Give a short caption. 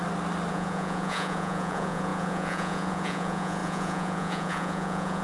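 A steady low hum, with about seven faint short scrapes and clicks as bare fingers press and smooth silicone sealant into a tile mold.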